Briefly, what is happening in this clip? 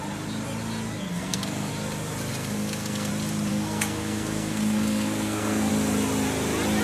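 Chevrolet Silverado 2500 HD pickup's Duramax diesel V8 under full load, pulling a weight-transfer sled. The engine holds a steady pitch and grows louder.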